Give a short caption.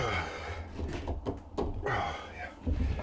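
Shop-made wooden clamps with threaded steel rods being cranked tight on a glued-up board: irregular knocks, clicks and scraping of wood and metal.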